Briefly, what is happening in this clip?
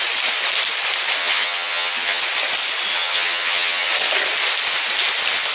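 Heavy rain falling steadily on flooded pavement and leafy trees, a dense, even hiss of drops with no let-up.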